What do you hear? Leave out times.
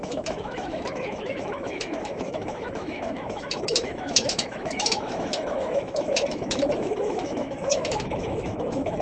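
Scattered clicks and taps from a metal coffee-table frame and its packaging being handled during assembly, over a continuous wavering mid-pitched background sound.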